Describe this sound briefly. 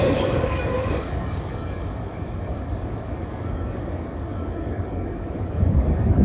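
Intermodal freight train rolling past.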